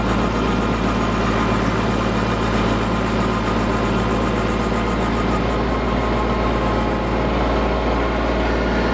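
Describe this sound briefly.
PTO-driven stump grinder on a compact tractor, its 24-inch cutting flywheel chewing into a cedar stump over the steady running of the tractor's engine.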